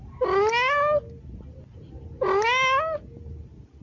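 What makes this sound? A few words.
cat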